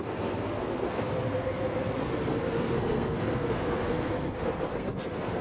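Storm wind blasting the microphone over rough, breaking sea, with a steady humming tone running underneath.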